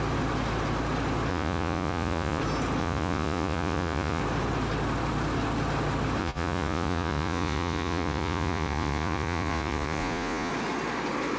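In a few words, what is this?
thresher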